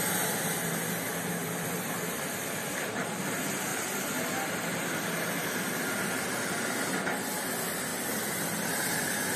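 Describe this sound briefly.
Electric carpet-scrubbing machine running steadily, its brush churning through a soaked, soapy carpet, with water rushing and splashing under it.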